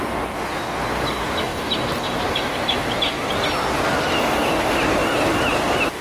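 Town-park ambience of steady traffic and wind noise, with a small bird chirping in short high calls through the middle and a wavering high call after it. The background noise drops abruptly near the end.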